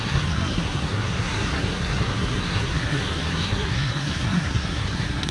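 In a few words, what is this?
traffic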